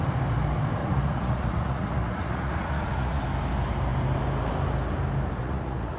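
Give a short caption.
NJ Transit diesel train pulling away: a steady low engine hum and rumble that fades as it moves off.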